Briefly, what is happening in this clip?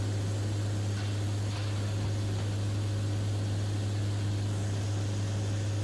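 Steady drone of a WC-130J Hercules's turboprop engines and propellers heard inside the aircraft's cabin, with a deep, even hum beneath a wide rushing noise.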